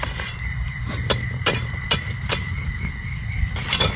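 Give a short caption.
Metal shovel scraping and clinking among glowing campfire coals as coals are dug out of the fire, with irregular sharp ticks and crackles from the coals and burning wood.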